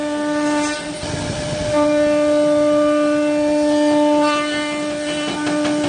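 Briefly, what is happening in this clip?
CNC router spindle running with a steady high whine while its bit carves grooves into a wooden door panel, with crackling chatter from the cut.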